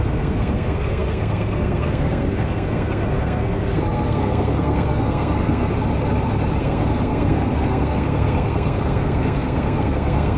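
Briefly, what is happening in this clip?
Kubota combine harvester running steadily as it cuts and threshes adzuki beans: a continuous engine and machinery drone with no breaks.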